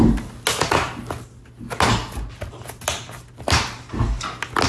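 Dell Precision 5560 laptop's bottom cover being pressed down onto the chassis, its clips snapping into place in a series of sharp, irregular clicks.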